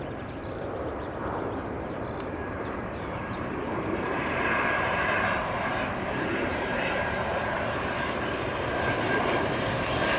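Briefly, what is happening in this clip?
Boeing 767-300ER airliner on final approach, its jet engines making a steady rushing noise with a faint high whine.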